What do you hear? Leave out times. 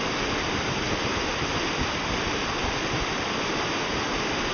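Mountain river rapids rushing and splashing over boulders: a steady roar of white water.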